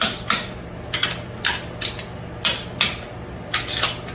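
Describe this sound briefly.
Click-type torque wrench clicking as it reaches its set torque on cylinder head bolts of an Allis-Chalmers tractor engine, bolt after bolt. Sharp single clicks at a steady pace, often two close together.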